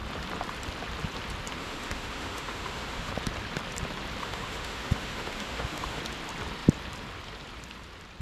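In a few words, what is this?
rain, water splashing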